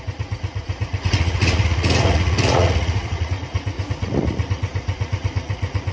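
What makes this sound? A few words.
motorcycle engine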